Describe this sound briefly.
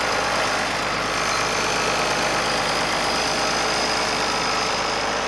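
Engines of slow-moving parade vehicles, among them an International farm tractor, running at low speed with a steady hum.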